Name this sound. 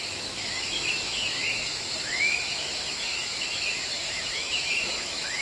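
insects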